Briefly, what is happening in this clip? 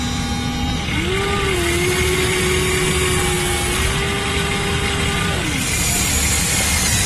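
Huina RC excavator's small electric motors whining as the boom, arm and bucket move. The pitch steps and glides up and down with each movement, and the sound changes abruptly a few times.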